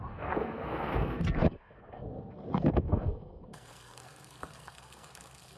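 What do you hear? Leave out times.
Water splashing and churning as a large animal plunges into a pool.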